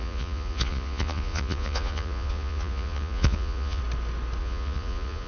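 Computer keyboard typing: irregular key clicks, with one louder keystroke about three and a half seconds in, over a low steady hum.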